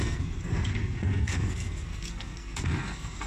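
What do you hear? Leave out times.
Dennis Elite 6 refuse truck running at the kerb while its Terberg OmniDEL bin lift tips wheelie bins: a steady low engine drone under repeated knocks and clatter of plastic bins and lids being wheeled, hooked on and lifted.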